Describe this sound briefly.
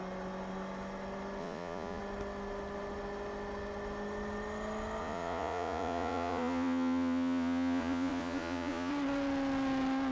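Kawasaki Z1000's inline-four engine running hard at high revs while riding on a racetrack, its pitch rising and falling smoothly as the throttle is worked.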